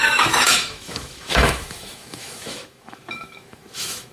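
Wooden kitchen wall cupboard being opened and a plate taken off the shelf with a clatter of dishes, then the cupboard door shut with a thump about one and a half seconds in. Light clinks follow, and a soft brushing near the end as grated cheese is pushed onto the plate.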